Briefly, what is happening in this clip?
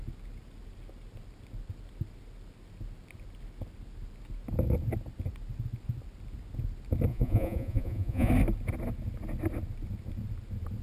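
Muffled water sound picked up by a GoPro HD Hero2 in its waterproof housing below the surface: a low rumble of water moving against the case, with scattered knocks.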